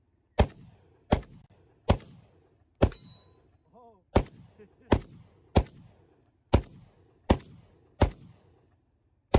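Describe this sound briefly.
Century Arms Draco, a short-barrelled Romanian AK pistol in 7.62×39, fired semi-automatically.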